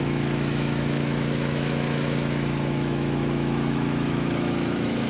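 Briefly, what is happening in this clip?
Small gasoline engine of a pressure washer running steadily, its pitch drifting up and down now and then.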